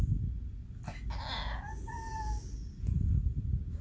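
Small dog, a Yorkshire terrier, giving a short high-pitched whine around the middle, over a low rumbling noise close to the microphone.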